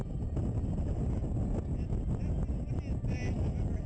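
Wind buffeting the camera's microphone, a loud, steady, low rumble with no letup.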